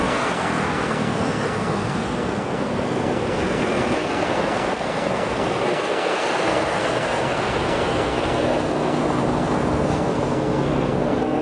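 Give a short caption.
Helicopter in flight, a steady loud engine and rotor noise.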